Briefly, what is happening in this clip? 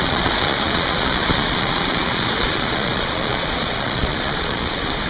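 Rushing white water of a waterfall cascading over boulders.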